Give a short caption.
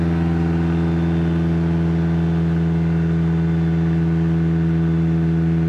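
Turbocharged Honda K24 four-cylinder engine in a Nissan Silvia S15 running on a chassis dyno.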